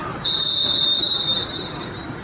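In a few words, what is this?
whistle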